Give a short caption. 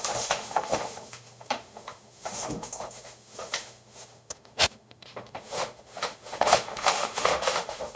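Paper grocery bag rustling and crinkling in irregular bursts as a dog noses and pushes into it.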